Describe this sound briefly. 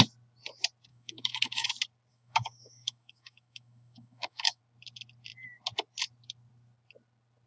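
Computer keyboard being typed on in irregular bursts of keystrokes with short pauses, as a command line is keyed in.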